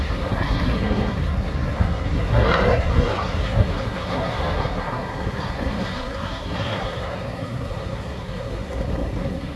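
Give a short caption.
Airbus A320neo jet engines on landing approach: a steady rumble with humming engine tones, growing loudest past the midpoint as the airliner draws nearest.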